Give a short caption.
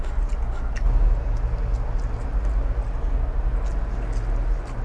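Close-up chewing and mouth noises of someone eating a meal of fish, rice and raw bitter melon.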